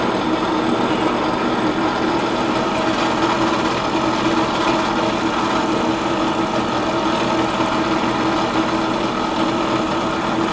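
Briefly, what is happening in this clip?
Benchtop mill-drill spindle running steadily at speed, a 1/4-inch four-flute end mill cutting cured epoxy bedding compound out of a rifle stock's action recess down to the top of the pillar.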